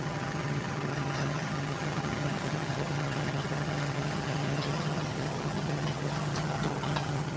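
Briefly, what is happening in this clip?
Diesel farm tractor engines running steadily, as a green John Deere tractor towing a wooden trailer drives past.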